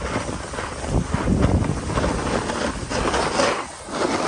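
Snowboard sliding on packed snow, its edge scraping in swells that rise and fall with each turn, with wind buffeting the microphone.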